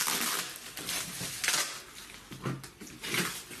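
Plastic packaging crinkling and rustling in several short bursts: comic-book polybags and bubble wrap being handled.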